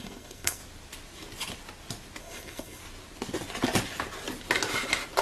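A camera's retail packaging, a cardboard sleeve over a clear plastic case, handled and turned in the hands: scattered light clicks and scrapes of plastic and card, growing busier about halfway through.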